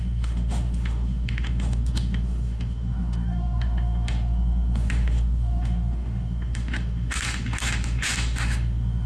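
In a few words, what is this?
whisk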